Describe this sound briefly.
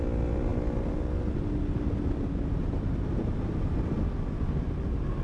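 Yamaha MT-03's parallel-twin engine through an Arrow Thunder full-system exhaust. The engine note falls as the bike slows.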